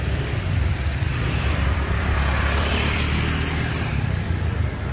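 Motor vehicle engine noise: a steady low rumble with a broader hiss that swells and fades around the middle, as of a vehicle passing close by.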